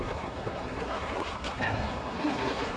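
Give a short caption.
Small waves washing and trickling over a shallow sandy, rocky shoreline, with scattered clicks and knocks of close handling.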